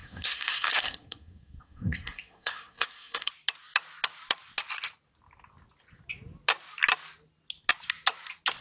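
A sickle-like blade chopping and cracking freshwater snail shells against a PVC pipe: a quick run of about seven sharp cracks, a short pause, then about six more.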